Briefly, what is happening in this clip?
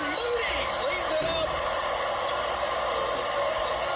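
Basketball arena crowd noise during live play: a steady hum from the crowd.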